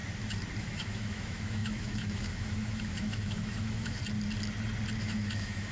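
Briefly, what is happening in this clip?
Underwater sound picked up by a Water Wolf camera towed through the water at about 2.5 knots: a steady low hum with a constant hiss and frequent small irregular clicks.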